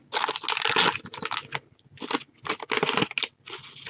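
Waxed paper wrapper of a 1985-86 Topps hockey card pack crinkling in short, irregular bursts as it is unfolded and peeled back from the stack of cards.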